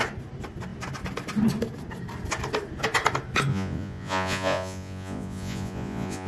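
A hand rubbing and scraping wet mortar around a plastic floor-drain pipe, with scattered small clicks. A few short low sounds come and go in the background.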